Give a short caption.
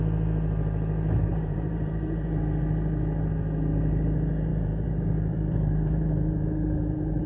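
A steady low engine drone, as of a motor running at a constant idle.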